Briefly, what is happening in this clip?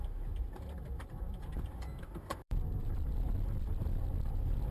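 Car driving, heard from inside the cabin through a dashcam's microphone: a steady low rumble of engine and road noise.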